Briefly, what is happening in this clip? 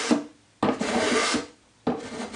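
Cordless drill/driver boring pilot holes and driving screws into a wooden frame, running in short stop-start bursts.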